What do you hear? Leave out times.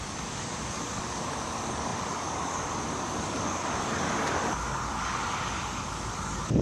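Outdoor street ambience.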